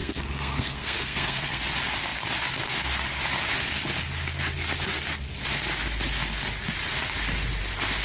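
Plastic bubble wrap crinkling and crackling as it is unwrapped by hand, a steady rustle full of small crackles.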